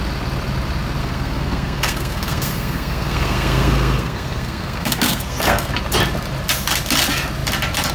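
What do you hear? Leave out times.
Freightliner M2 McNeilus rear-load garbage truck's diesel engine running, with bags and trash knocking and clattering as they go into the hopper.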